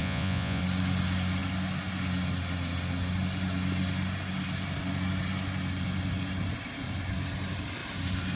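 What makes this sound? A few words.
combine harvester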